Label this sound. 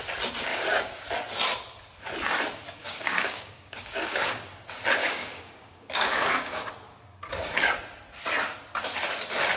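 scraping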